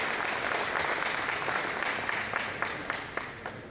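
Audience applauding, the clapping thinning to scattered claps and dying away near the end.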